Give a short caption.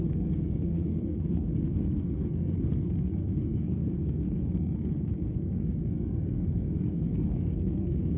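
Boeing 757-300's jet engines at takeoff thrust heard from inside the aft cabin: a loud, steady, deep noise as the jet finishes its takeoff roll, lifts off and climbs out.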